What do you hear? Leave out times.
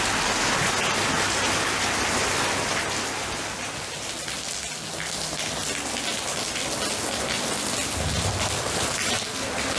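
Heavy rain pouring down: a steady hiss of the downpour on wet paving and water.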